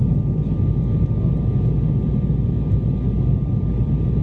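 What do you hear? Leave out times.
Steady cabin noise of a jet airliner in flight, with engines and airflow making a constant low rumble and a thin steady whine above it.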